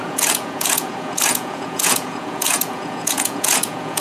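1953 IBM Model A electric typewriter being typed on, about a dozen sharp key-and-typebar clacks at uneven intervals. Each stroke steps the carriage along one space, with the motor running steadily underneath.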